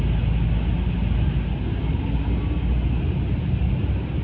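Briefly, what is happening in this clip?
Road traffic rumble dominated by a heavy box truck's diesel engine running as it creeps forward.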